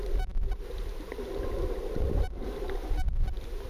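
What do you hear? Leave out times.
Underwater sound picked up by a camera held under the sea: a muffled low rumble of moving water, with bubbles gurgling and many small clicks.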